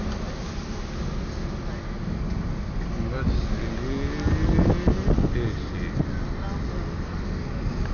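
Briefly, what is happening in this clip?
A car driving.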